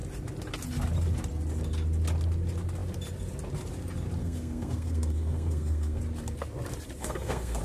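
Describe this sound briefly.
Jeep Wrangler engine running under load, heard from inside the cab, its note rising and falling with the throttle as it crawls a rough snowy forest track. Knocks and rattles from the bumpy ride come through.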